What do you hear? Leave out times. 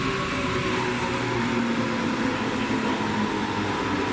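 Rain falling, with scattered sharp drop clicks.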